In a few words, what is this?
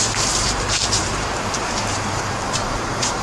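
traffic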